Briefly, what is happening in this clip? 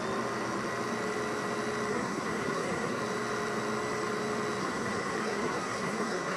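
Countertop blender running, puréeing cooked strawberries and raspberries into a coulis.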